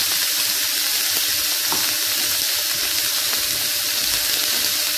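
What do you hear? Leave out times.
Veal steak pieces searing in hot oil in a nonstick frying pan: a steady sizzle, with a faint steady hum underneath.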